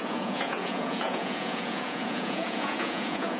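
Metal ladle stirring chicken in thick sauce in a frying pan, scraping and knocking against the pan a few times, over a steady sizzle.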